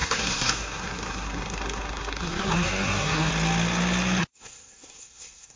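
A motor engine running, its pitch and level rising about two and a half seconds in as it revs, then cut off abruptly; a much quieter stretch with faint ticks follows.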